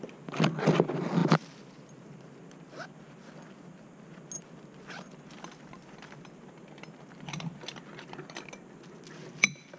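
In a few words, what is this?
metal hardware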